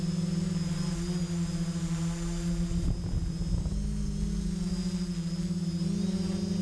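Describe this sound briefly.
Quadcopter's four motors and propellers buzzing steadily at close range, with a high whine over a lower hum, their pitch shifting a little as the throttle changes.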